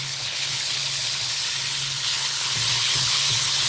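Raw beef pieces sizzling in hot oil and spices in a wok, a steady frying hiss. Near the end a wooden spatula stirs them, adding light scraping ticks against the pan.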